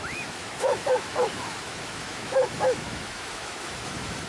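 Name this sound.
dog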